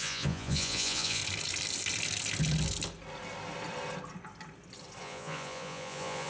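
Kitchen sink spray hose running, its water hissing and splashing in a stainless steel sink while it is pushed into a deer liver's blood vessels to flush the blood out and fill the organ with water. The spray drops to a quieter hiss about two and a half seconds in.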